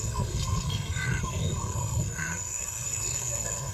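Bush ambience: birds chirping in short calls, over a steady high-pitched tone and a loud low rumble.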